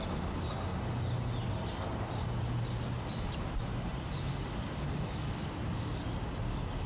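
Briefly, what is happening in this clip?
Steady low rumble of traffic on the elevated expressway bridge overhead.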